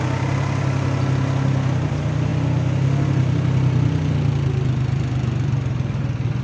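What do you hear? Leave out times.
New Holland 4710 tractor's three-cylinder diesel engine running steadily under load while pulling a rotary tiller through flooded mud.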